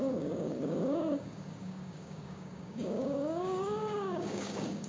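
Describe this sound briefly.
A sick, underweight kitten meowing repeatedly in protest while it is held and has its mouth wiped.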